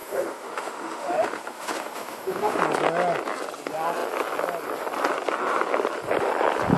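Horses walking, with irregular soft hoof falls, under faint talking from riders in the background.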